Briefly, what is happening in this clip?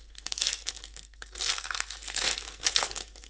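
Foil Magic.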